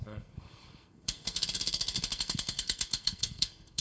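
Tabletop prize wheel spun by hand, its pointer flapper clicking rapidly against the rim pegs; the clicks start about a second in, slow steadily as the wheel winds down, and stop shortly before the end.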